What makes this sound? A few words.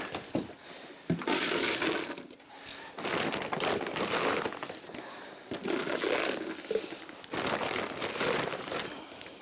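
animal feed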